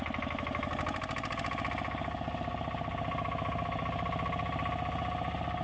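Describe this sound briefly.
Two-wheel walking tractor's single-cylinder diesel engine chugging as it pulls a loaded trailer.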